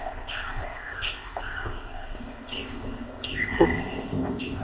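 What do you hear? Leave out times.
Birds calling.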